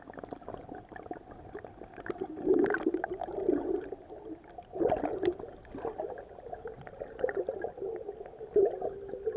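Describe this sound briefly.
Muffled underwater gurgling and sloshing heard through a submerged action camera's housing, with scattered sharp knocks.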